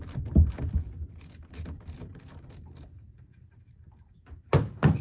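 Ratchet with a 10 mm socket clicking in quick runs as the negative battery terminal nut is loosened, then stopping. Near the end come two sharper, louder knocks.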